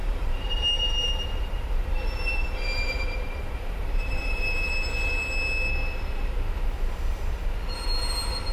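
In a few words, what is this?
violin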